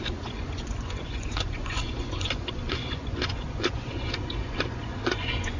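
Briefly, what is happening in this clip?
Chewing and nibbling a crispy fried chicken wing.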